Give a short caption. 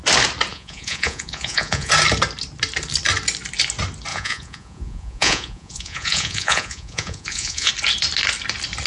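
Boiled chicken being torn apart by hand over a steel bowl: irregular wet squelching and dripping as meat is pulled from the bones and pieces drop into the bowl.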